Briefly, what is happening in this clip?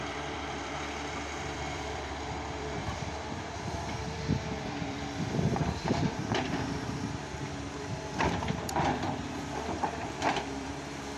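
Caterpillar 320D hydraulic excavator working: its diesel engine runs steadily under a hydraulic whine that shifts in pitch as the boom and bucket move.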